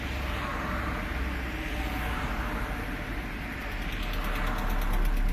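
Motor vehicle running nearby, engine rumble and road noise steady at first, then swelling louder near the end as it draws closer.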